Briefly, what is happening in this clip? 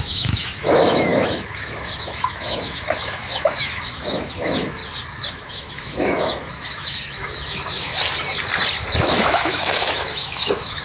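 Summer countryside ambience: birds chirping over a steady high hiss.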